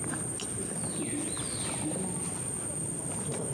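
Outdoor wildlife ambience: a steady high-pitched insect drone, with a bird call sweeping down in pitch about half a second in and a single sharp click just before it.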